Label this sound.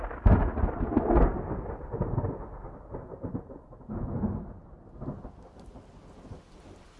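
thunderstorm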